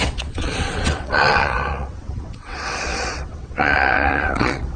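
A person breathing audibly close to the microphone, about four breaths, each lasting under a second. A few faint clicks sound between them.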